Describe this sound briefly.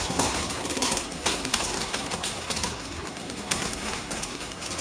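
A Siamese-type cat crunching dry kibble close to the microphone.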